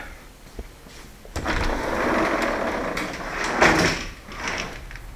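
A sliding door rolling along its track for about two and a half seconds, with a sharp knock near the end.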